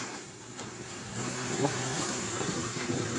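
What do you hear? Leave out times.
Tracked JCB excavator working in broken quarry rock.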